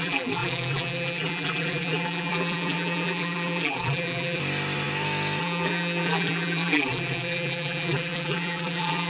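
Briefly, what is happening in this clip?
Petrol two-stroke chainsaw running at high speed while cutting into the wooden keel under a boat hull.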